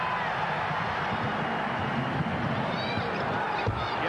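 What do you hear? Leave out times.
Arena crowd noise at a basketball game, with the ball bouncing on the hardwood court.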